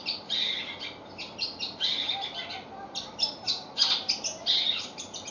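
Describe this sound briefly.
Long-tailed shrike (cendet) singing.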